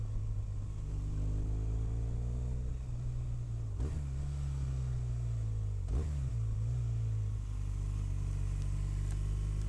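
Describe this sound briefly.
BMW motorcycle engine running at road speed under heavy wind noise, its note rising and falling with throttle and gear changes.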